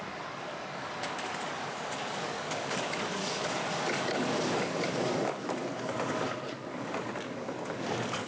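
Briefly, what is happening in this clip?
Tatra T3 trams running past on worn, uneven track.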